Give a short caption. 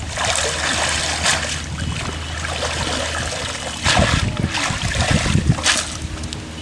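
Water splashing and dripping as a wet cast net is hauled up out of shallow pond water. Irregular splashes and trickles come and go throughout.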